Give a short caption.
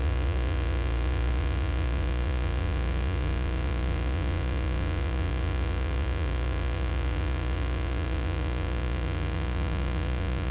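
Steady, faint electrical mains hum.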